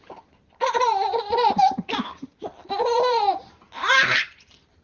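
Baby laughing in several short bouts with pauses between, the last one rising into a high squeal about four seconds in.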